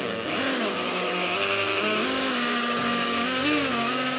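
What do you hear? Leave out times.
Cordless drill running under load at a handrail post's base plate on concrete, its motor pitch dipping and rising several times as it works.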